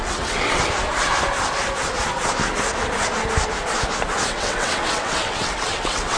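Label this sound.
chalkboard eraser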